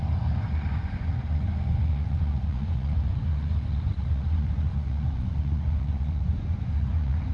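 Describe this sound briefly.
Steady low drone of diesel engines from the tractor, grain cart and semi grain truck working the field.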